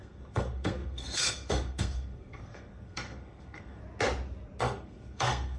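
Irregular clicks and knocks of hard parts, about a dozen, as metal rods and connectors of a shoe rack are handled and fitted together during assembly; the sharpest knock comes under one and a half seconds in.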